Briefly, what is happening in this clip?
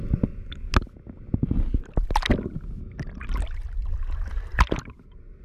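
Water gurgling and sloshing around an underwater camera being moved through the sea, over a low rumble.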